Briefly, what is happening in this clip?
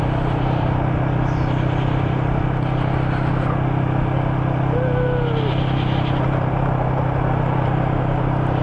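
Vehicle engine running at a steady speed over road and tyre noise while driving on a rough track.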